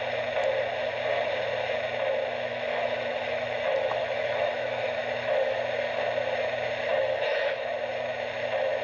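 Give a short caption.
Steady whirring hiss with a low electrical hum from an O-gauge model steam locomotive standing with its smoke unit running.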